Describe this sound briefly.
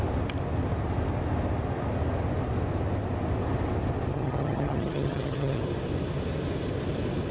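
Steady low rumble of a diesel freight train.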